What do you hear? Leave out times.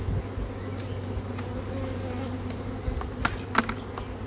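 Honeybee colony buzzing steadily over an open hive during a frame inspection, with a few light clicks and knocks from the wooden frames being handled.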